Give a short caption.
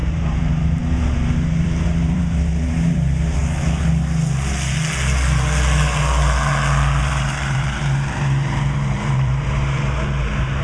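Avro Lancaster's four Rolls-Royce Merlin V12 piston engines running at take-off power during the take-off roll, with a deep, steady propeller drone.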